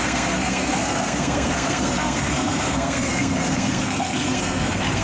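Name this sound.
tractor engine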